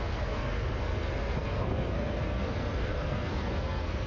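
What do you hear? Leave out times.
Honda Africa Twin motorcycle engine running steadily at cruising pace on a dirt track, with heavy wind buffeting on the microphone.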